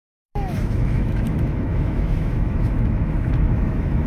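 Steady low rumble of a car driving, heard from inside the cabin, starting about half a second in.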